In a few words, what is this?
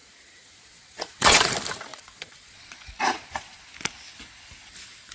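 knocking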